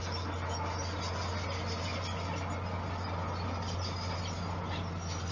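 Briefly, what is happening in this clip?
Komatsu bulldozer's diesel engine running steadily under work, with clanking and a little squeal from the machine.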